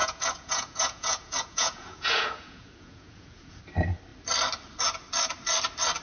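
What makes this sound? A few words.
paper scratching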